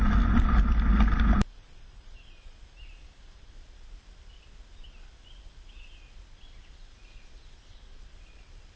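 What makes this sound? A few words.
wind noise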